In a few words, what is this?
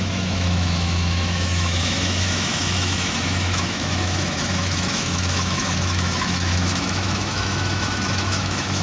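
combine harvester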